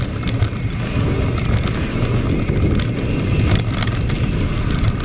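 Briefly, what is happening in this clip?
Wind rushing over a GoPro's microphone during a fast mountain-bike descent of a dirt singletrack, a steady low rumble with constant small rattles and clicks from the tyres and bike on the rough, cracked trail.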